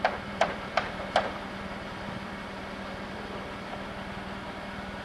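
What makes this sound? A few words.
hammer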